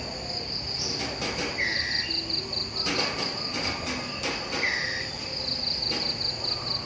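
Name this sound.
squirrel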